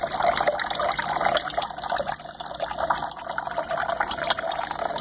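Thin stream of water from a kitchen faucet running steadily and splashing into a clear container partly full of water.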